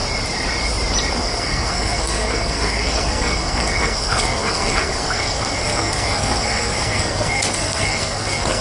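Insects trilling in the background: one steady high trill with a lower chirp pulsing regularly under it. A few sharp clicks come in the last few seconds.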